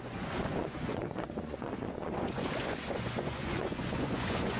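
Wind buffeting the microphone over sea water splashing alongside a fishing boat, in many short, irregular splashes.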